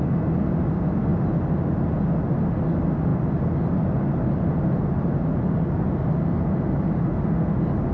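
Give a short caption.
Steady cabin drone of a Boeing 737-800 in flight, heard from a window seat beside the wing: the CFM56-7B turbofan engines and airflow make a constant low hum and rush.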